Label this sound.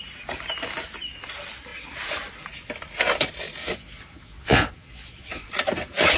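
rustling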